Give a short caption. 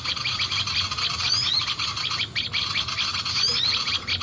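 Bird-call lure recording played from an MP3 speaker: a fast chattering of bird calls.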